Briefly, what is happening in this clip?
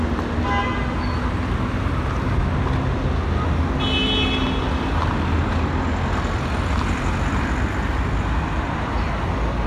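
Urban street ambience.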